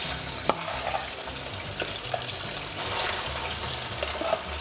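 Raw marinated pork belly pieces sizzling in hot oil in a wok, just put in to fry. A metal spatula clinks and scrapes against the wok a few times as the pieces are spread out.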